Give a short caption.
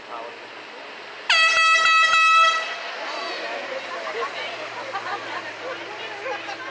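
Vehicles of a slow convoy rolling past, with voices around them.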